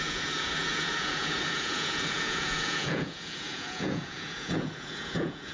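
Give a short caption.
GWR 5700-class pannier tank locomotive hissing steam.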